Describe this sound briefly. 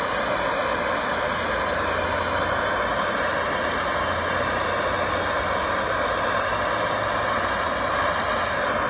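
Brazing torch flame burning with a steady, even hiss while it heats a copper refrigerant line's joint at a compressor stub and brazing rod is fed in.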